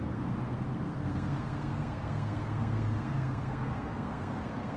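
Engine of a yellow box truck pulling away slowly across a parking lot, a low steady hum that swells briefly about two to three seconds in, over light street-traffic noise.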